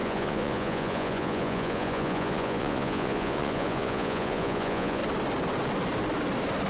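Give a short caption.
CH-149 Cormorant search-and-rescue helicopter hovering for a hoist rescue: loud, steady rotor and engine noise.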